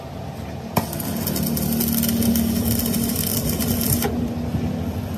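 Stick (arc) welding on a cracked steel truck axle housing: the arc strikes about half a second in and crackles steadily for about three seconds over a low hum, then stops. A short restrike crackles again near the end.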